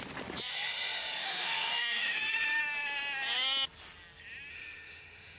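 A flock of sheep bleating, many voices overlapping, for about three seconds, then cutting off suddenly; a few fainter bleats follow.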